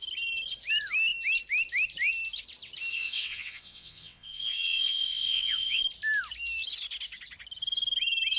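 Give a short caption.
Recorded songbird calls played as a bird-trapping lure (pikat), the bird the title calls sirpu.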